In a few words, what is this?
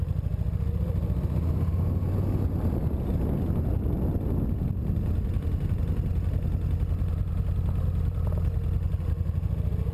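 motorcycle engine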